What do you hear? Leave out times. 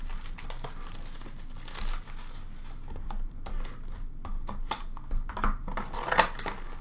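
Trading-card box and pack wrappers being torn open and handled, with irregular crinkling and tearing of plastic and paper packaging throughout.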